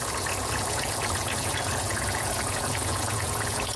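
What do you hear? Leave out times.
Matar paneer gravy boiling in a pan: a steady bubbling simmer with scattered small pops.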